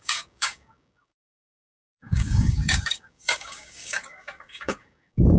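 A fishing rod being handled: a few light clicks and taps, and two bursts of muffled rubbing, the louder near the end.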